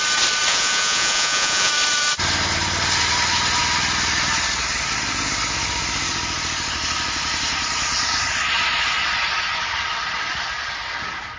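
Homemade sawmill running: a steady high whine, then after an abrupt change about two seconds in, its engine running with a hiss, dying away near the end.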